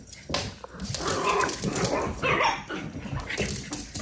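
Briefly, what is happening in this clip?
Small dogs barking several times in play while chasing each other, with short clicks of their claws scrabbling on a hardwood floor.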